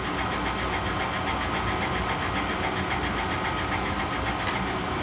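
Trotec SP100 CO2 laser cutter running as it cuts out a circular design: a steady mechanical hum, with a short tick about four and a half seconds in.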